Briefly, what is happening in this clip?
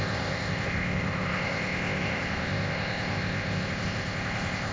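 Hitachi ZX48U mini excavator's diesel engine running steadily under hydraulic load, a low hum that swells and eases as the machine works.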